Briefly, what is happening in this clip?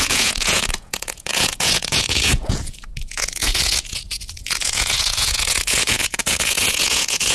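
Hook-and-loop (Velcro) pads peeled apart close to the microphone, over and over.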